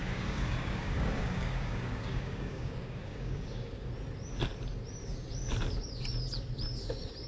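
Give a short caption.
Steady low rumble of wind and road noise on a camera riding along a street.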